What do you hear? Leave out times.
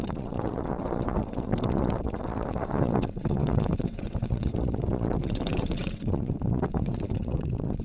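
Mountain bike rolling over a dry dirt and gravel trail: tyre crunch with frequent rattling knocks from the bike over bumps, and wind buffeting the microphone.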